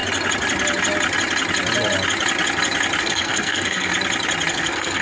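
Small steam engine of a home-built steam lawn tractor running steadily under test, a fast even mechanical clatter with a hiss over it; a single sharp click comes just after the start.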